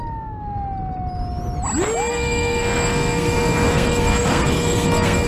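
Brushless electric motor and propeller of an RC flying wing, heard from an onboard camera: the motor's whine slowly drops in pitch while it runs at low throttle, then about one and a half seconds in it spins up quickly and holds a steady high whine. Wind rushes over the microphone throughout.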